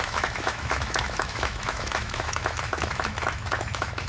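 An audience applauding: many hands clapping irregularly and continuously.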